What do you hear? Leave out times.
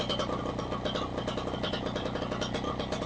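Rotax 185 engine running with a rapid, even firing pulse.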